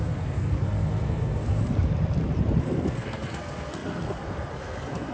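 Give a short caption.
Wind buffeting the phone's microphone.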